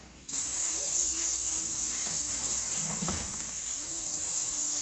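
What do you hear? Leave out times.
Garden hose spray nozzle shooting a jet of water in a steady loud hiss.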